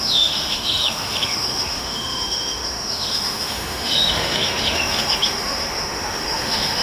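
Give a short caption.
Tropical forest ambience.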